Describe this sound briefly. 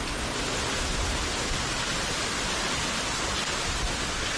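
Steady outdoor wind noise with rustling foliage.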